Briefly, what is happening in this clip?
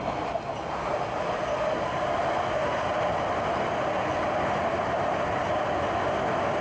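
Tohoku Shinkansen E5-series train coupled to an E6-series Komachi running past on the elevated track.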